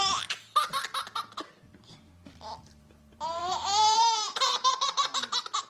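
Baby belly laughter: a high squeal right at the start, then a run of quick laughs. About three seconds in comes a longer high-pitched squeal that bends in pitch, followed by another fast run of laughs.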